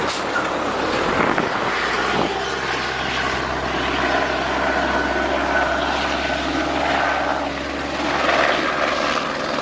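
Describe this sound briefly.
Police helicopter hovering low nearby: steady rotor and turbine-engine noise.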